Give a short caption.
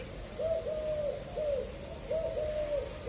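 Common cuckoo calling at a distance.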